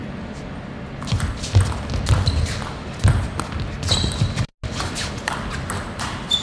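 Table tennis rally: the ball clicking sharply off the bats and the table at irregular intervals, with low thuds of the players' footwork on the court floor, in a large hall. The sound drops out for an instant about four and a half seconds in.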